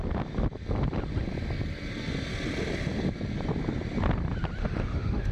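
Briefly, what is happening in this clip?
Heavy wind buffeting the microphone of a moving motorcycle, with the bike's engine running underneath.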